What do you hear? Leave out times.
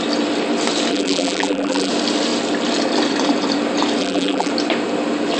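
Clear liquor poured in a steady stream from a large plastic jug into a plastic water bottle filling up over Skittles, with a few small clicks and ticks of the plastic.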